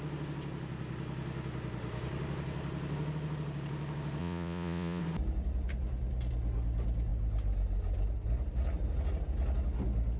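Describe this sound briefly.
Old 4x4 truck engine running under load off-road, its pitch stepping up and down as the revs change.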